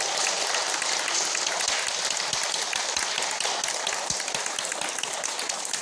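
Audience applauding: dense, steady hand clapping.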